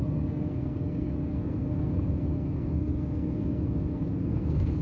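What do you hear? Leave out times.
Steady road rumble and engine drone of a vehicle at expressway speed, heard from inside the cabin, with a constant droning hum.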